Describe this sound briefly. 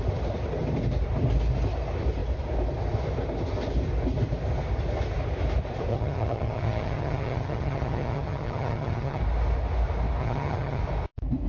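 Wheels of an ICF passenger coach running along the track: a steady loud rumble with the rhythmic clickety-clack of the wheels over rail joints.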